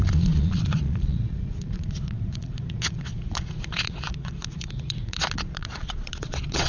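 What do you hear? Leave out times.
Candy-bar lollipop wrapper crinkling and tearing as fingers peel it off, in scattered sharp crackles.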